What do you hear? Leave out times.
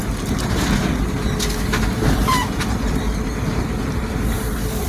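Car creeping along a rough dirt track, heard from inside the cabin: a steady low engine and road rumble whose note slowly rises and falls with speed, with a few short high chirps scattered through it.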